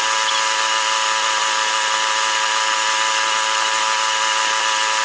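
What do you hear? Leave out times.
Air spray gun running steadily, compressed air hissing through the nozzle with a fixed high whistle, as gloss melamine lacquer is sprayed.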